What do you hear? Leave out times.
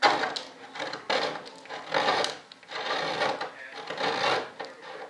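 Hand-sanding along the edge of a freshly molded model jet wing.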